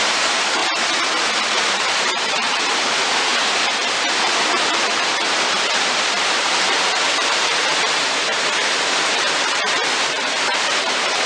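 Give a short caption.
Small waterfall pouring into a rock pool: a steady, even rush of falling water.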